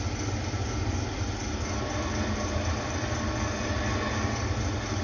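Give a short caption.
Otis slow traction goods lift travelling between floors, heard from inside the car: a steady low hum of the car in motion.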